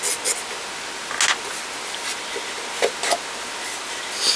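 Pencil scratching short strokes on a carved wooden dummy head. A sharp knock follows about one and a half seconds in, then two lighter knocks as the wooden head is handled.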